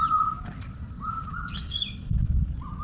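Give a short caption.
Bird calling outdoors: a series of short whistled notes with a few higher chirps that slide downward, over a steady faint high whine and low background noise.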